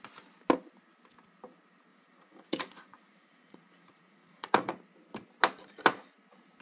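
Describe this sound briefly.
Scattered sharp clicks and knocks as a power plug and its cable are handled on a wooden table.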